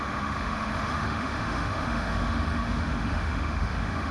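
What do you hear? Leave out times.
Motorcycle engine running on the move with wind rushing over the bike-mounted microphone.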